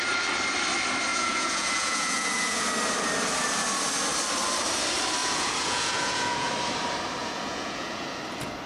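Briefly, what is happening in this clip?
Airbus A320's twin CFM56 turbofan engines on landing approach, passing low overhead.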